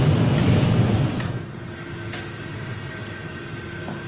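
Steady air-handling hum of building ventilation machinery. A broad rushing noise drops about one and a half seconds in to a quieter hum with a faint steady tone, and there are a couple of faint clicks.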